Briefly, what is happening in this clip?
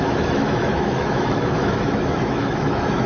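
Steady roar of a fighter jet in flight, heard from inside the cockpit.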